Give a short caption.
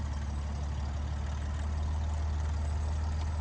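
The 1951 Cessna 170A's six-cylinder Continental engine starts.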